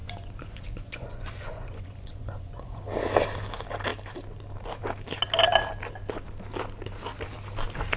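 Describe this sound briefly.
Close-miked chewing and slurping of rice noodles in beef-stew soup: wet mouth sounds and small clicks throughout.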